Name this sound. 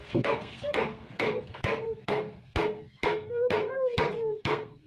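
hammer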